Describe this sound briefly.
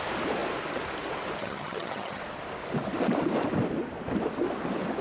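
Water ambience: a steady rushing wash of water noise.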